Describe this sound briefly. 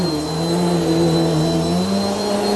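Bissell PowerForce upright vacuum cleaner running while it is pushed back and forth over a carpeted rug.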